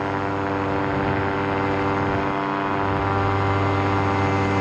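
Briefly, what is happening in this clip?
Moster 185 single-cylinder two-stroke paramotor engine and propeller running steadily at cruise power in flight, holding an even pitch.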